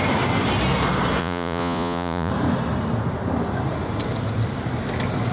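Road traffic noise: a steady rush of tyres and engines on the street, a little louder in the first second or so. A few faint clicks come about four to five seconds in.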